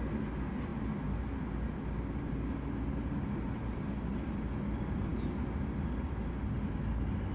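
Steady low rumble of a car idling and creeping in heavy traffic, heard from inside the cabin.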